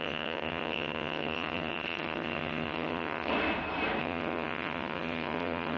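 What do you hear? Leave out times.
Boeing 747-200 freighter's four jet engines at takeoff power during climb-out: a steady, loud roar with a high whine that slowly falls in pitch as the aircraft moves away.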